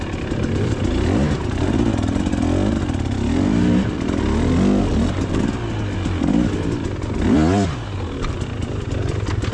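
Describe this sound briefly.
Off-road dirt bike engine, heard close up from the rider's own bike, revving up and down again and again on the throttle as it picks its way over roots and mud.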